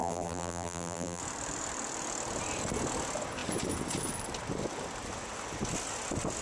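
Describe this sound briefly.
City bicycle rattling and clattering as it is ridden over a rough street, with a constant rush of road noise.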